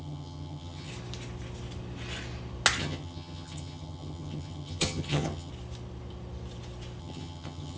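Small hand tools and connector parts being handled: a sharp click about three seconds in and a short clatter of knocks a little after five seconds, over a steady low hum.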